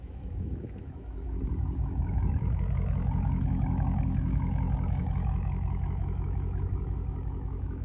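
Dodge Charger Scat Pack's 392 Hemi V8 running, its low exhaust rumble coming up about a second in and holding steady, then swelling louder near the end.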